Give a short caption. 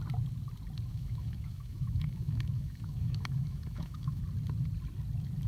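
Muffled underwater sound from a camera in a waterproof housing: a steady low rumble of moving water, with faint scattered clicks.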